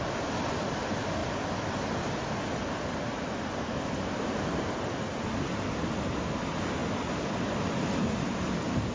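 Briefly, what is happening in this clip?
Sea surf breaking and washing over a rocky volcanic shore: a steady, loud rush of water.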